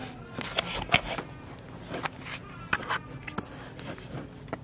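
Camera handling noise: scattered clicks and knocks, with rubbing and rustling in between, as the camera is picked up, moved and set in place.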